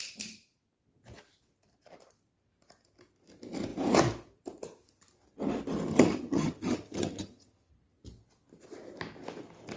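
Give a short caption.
A cardboard shipping box being opened by hand: scraping, tearing and rustling of cardboard and packing tape in short irregular bursts with pauses.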